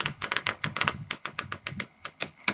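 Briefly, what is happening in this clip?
A stack of printed cards riffled under the thumb.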